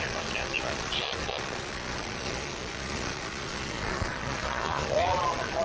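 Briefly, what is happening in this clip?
Fire radio scanner over road noise inside a moving car.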